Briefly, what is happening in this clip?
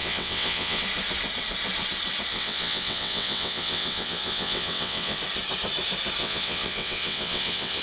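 LMS Ivatt Class 4 2-6-0 steam locomotive No. 43106 approaching under steam, with a fast, steady beat from its exhaust.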